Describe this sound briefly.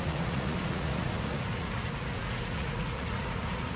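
Large diesel farm machinery running steadily, with engine hum and mechanical noise.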